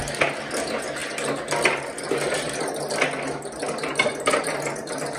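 Glass marbles rolling down a wooden peg board: a steady rolling rumble with scattered sharp clicks as they knock against the pegs and each other.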